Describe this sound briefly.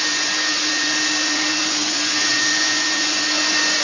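Electric handheld ULV cold fogger running continuously while spraying disinfectant mist: a loud, steady rush of air from its blower motor, with a constant low hum and a higher whine.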